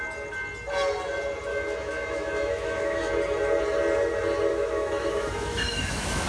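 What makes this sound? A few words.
passenger train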